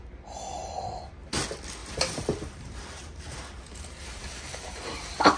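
Scattered taps and rustles of packaging being handled and opened, with a louder crackling burst near the end.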